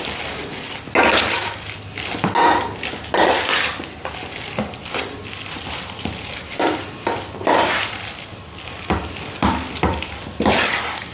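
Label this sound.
spoon and bowl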